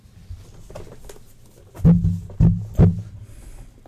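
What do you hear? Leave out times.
Hands handling and opening a hard black trading-card briefcase: scattered clicks and knocks from the case.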